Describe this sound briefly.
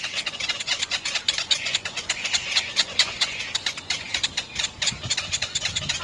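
Little egret chicks giving rapid ticking begging calls at the nest, a fast run of clicks that goes on throughout and swells a little now and then.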